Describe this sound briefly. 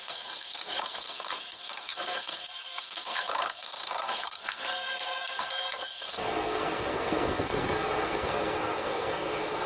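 Rapid, irregular metallic clicks and knocks of a hammer and hand tools on a transformer's steel core as the copper coils and spacers are worked free.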